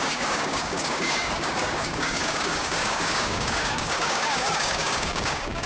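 A long string of firecrackers going off, a dense, rapid, unbroken crackle of small bangs.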